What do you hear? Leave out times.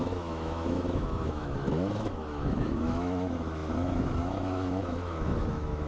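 KTM 300 two-stroke dirt bike engine being ridden hard, its pitch rising and falling over and over as the throttle is opened and closed.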